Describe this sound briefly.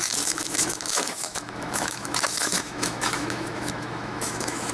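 Hands handling a trading-card pack.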